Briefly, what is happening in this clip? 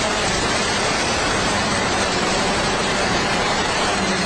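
Loud, steady hiss of static from an analog FPV video receiver's audio output, with a faint low hum under it.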